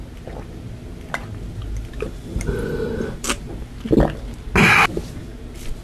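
Gulping water from a glass mug, with small swallowing clicks. About three and a half seconds in there is a louder knock, followed by a short breathy burst. The sound cuts off abruptly near the end.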